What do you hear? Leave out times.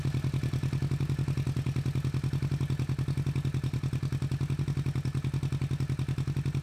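Kawasaki Vulcan S 650's parallel-twin engine through a Firetong slip-on exhaust with its dB killer baffle fitted.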